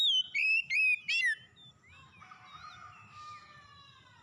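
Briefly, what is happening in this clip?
Oriental magpie-robin singing.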